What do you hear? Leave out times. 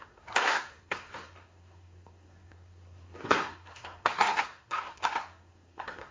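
Plastic eyeliner pencils and makeup tubes clicking and clattering in short, irregular bursts as they are set down and shuffled into a pile on a wooden floor.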